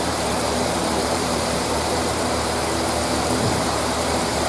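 Large electric fan running steadily, a continuous rush of air with a low hum under it.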